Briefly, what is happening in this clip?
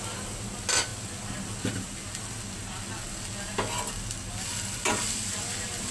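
Pounded chili, garlic, anchovy and belacan paste sizzling in oil on a hot flat griddle plate, with a steady hiss. A metal spoon scrapes and stirs it against the plate.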